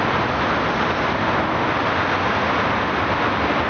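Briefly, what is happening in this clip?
Steady city road traffic: cars and trucks passing on the street below.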